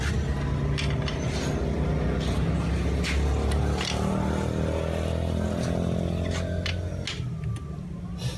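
A motorcycle engine running close by, its hum swelling around the middle and dying away near the end. Light metallic clicks of a hand tool on engine parts come through here and there.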